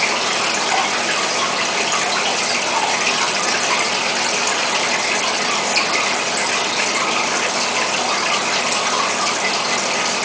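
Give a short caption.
Steady splashing and bubbling of aquarium water, from the tank's filter return and air-driven sponge filter.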